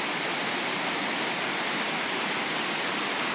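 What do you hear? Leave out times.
Waterfall's falling water rushing steadily as an even, unbroken hiss, with no let-up or change.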